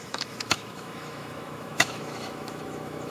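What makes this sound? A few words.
hoe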